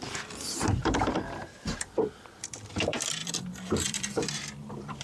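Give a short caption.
Fishing rods and gear rattling and knocking as a boat's deck storage locker is rummaged through.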